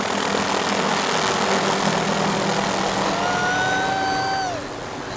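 Helicopter running close overhead on a long-line lift: a steady rushing drone over a low hum. About three seconds in, a single held high tone rises slightly for about a second and a half and then falls away.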